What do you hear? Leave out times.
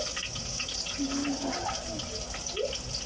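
Onions frying in oil in a pot over a wood fire.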